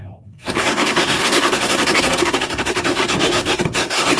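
Electric palm sander running, sanding down a hardened superglue-and-baking-soda filler patch on wood. It starts up about a second in and runs steadily, with a brief drop near the end.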